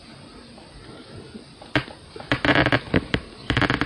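Plastic Transformers Legacy Blurr action figure being transformed by hand. Quiet for the first half, then a single sharp click about halfway in, followed by two quick runs of clicking and rattling as plastic parts are turned and snapped into place.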